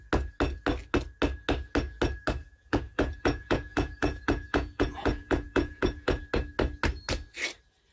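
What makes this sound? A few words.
metal tapping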